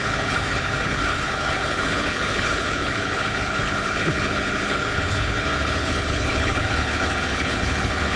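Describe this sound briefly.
Electric or air-powered sanding machine running steadily, sanding the primer coat on a car's body panel, with a constant motor whine over a low rumble.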